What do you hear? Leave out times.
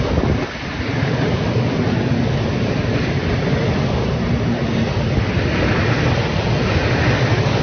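Intermodal container freight train rolling past close by at speed: a steady rumble of wheels on rail.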